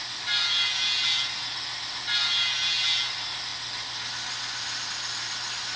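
Model railway track-maintenance vehicle sounding its horn: two toots about a second long, a second apart, followed by a steady hiss.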